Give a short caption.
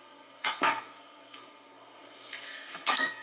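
Knocks and clatter on a wooden cutting board as a halved avocado is handled and set down.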